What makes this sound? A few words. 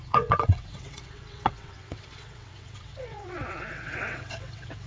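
chopping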